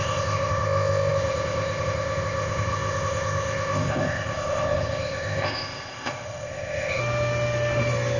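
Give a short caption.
Hydraulic pump of a 90-ton Edwards ironworker running with a steady hum and whine while the shear cuts a 6-inch by 5/8-inch steel plate.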